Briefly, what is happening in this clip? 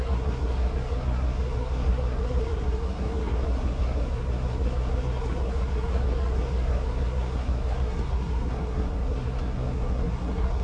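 A wooden river passenger boat's engine running steadily, with a constant low rumble and a steady hum.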